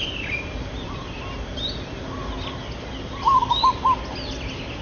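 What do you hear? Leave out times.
Zebra dove cooing.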